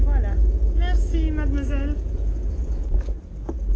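Wind rumbling on the microphone of a camera on a moving bicycle, with a voice talking over it in the first two seconds. The rumble eases a little over a second before the end.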